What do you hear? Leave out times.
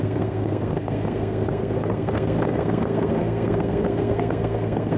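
BMW R 1200 GS's flat-twin boxer engine running as the bike is ridden, over a steady rush of wind and road noise.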